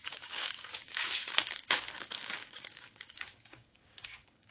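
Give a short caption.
Wrappers of Panini Contenders Baseball trading card packs crinkling and tearing as the packs are opened by hand.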